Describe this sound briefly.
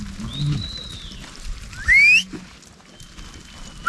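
A herding whistle.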